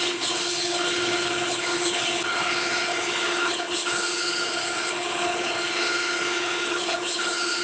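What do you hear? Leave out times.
Dust-collection vacuum switched on.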